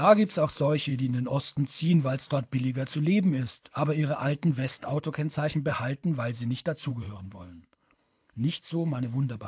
hanum - fremdenzimmer bei familie fock
Produktion: Deutschlandradio Kultur/Norddeutscher Rundfunk 2009
Hanum, Germany, 8 August 2009